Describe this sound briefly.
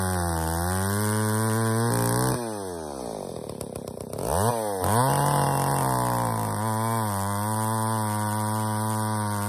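John Deere 80EV two-stroke chainsaw running at full throttle while its chain cuts through a log, the engine pitch sagging under load and picking back up again and again.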